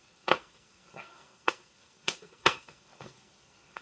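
Handling at a fly-tying bench: about six short, sharp clicks and taps, unevenly spaced, the loudest about two-thirds of the way through.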